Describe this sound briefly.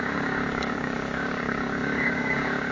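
Dirt bike engine running while it is ridden over a rocky off-road track, heard from on the bike.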